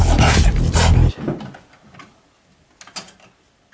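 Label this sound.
dog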